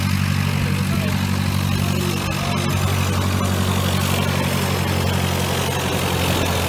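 Cessna 152 light aircraft's four-cylinder Lycoming O-235 engine and propeller running at low taxi power, a steady low drone.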